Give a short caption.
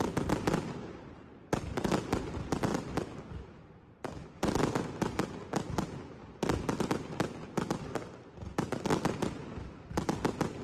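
Pirotecnia Tomás aerial firework display.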